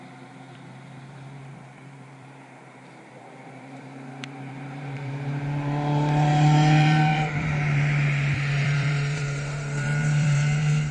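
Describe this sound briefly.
A single race car approaching and passing on a wet track.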